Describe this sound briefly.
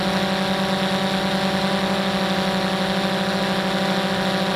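DJI Phantom 1 quadcopter's four brushless motors and propellers in flight, picked up close by a camera mounted on the drone: a loud, steady hum with a slight throb, its pitch drifting a little as the motors adjust.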